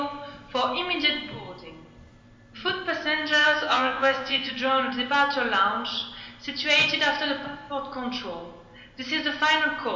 Calais departures
arrival and departure
18 May, 20:18